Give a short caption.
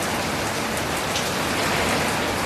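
Rain pouring steadily in a storm: an even hiss of falling rain with faint scattered drop ticks, holding level throughout.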